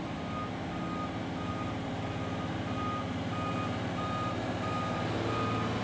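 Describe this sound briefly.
Iveco Trakker concrete mixer truck reversing, its reverse alarm sounding a steady, evenly spaced beep. The diesel engine grows louder as the truck comes closer.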